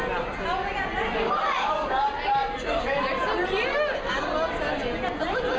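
Indistinct chatter of people talking, with no clear words, in an indoor public space.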